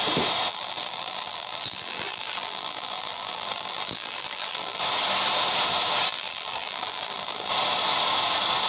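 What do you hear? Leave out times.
Electric balloon inflator running steadily: a small motor-driven blower giving a continuous rushing hiss with a steady high whine. A few faint clicks are scattered through it.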